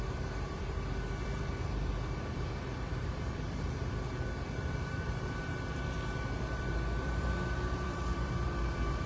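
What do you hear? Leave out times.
Steady rumble of a car driving slowly on asphalt, heard from inside its cabin.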